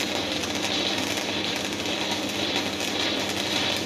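Stick (shielded metal arc) welding: the electrode's arc crackling steadily as a straight-line bead is run, from a portable arc welding machine set to 90 amps, with a steady low hum underneath.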